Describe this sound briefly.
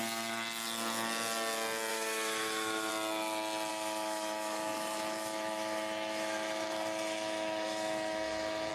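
Engine and propeller of a radio-controlled model tow plane opening up to full throttle for takeoff.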